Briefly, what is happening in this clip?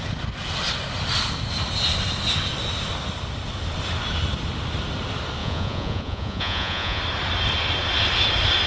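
Jet airliners passing close by low over the runway, one after another: a four-engine jet airliner.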